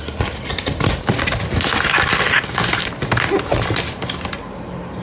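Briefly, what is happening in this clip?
Plastic Lego pieces handled and pressed together on a glass tabletop: scattered clicks and taps, with a few longer spells of clattering and rattling.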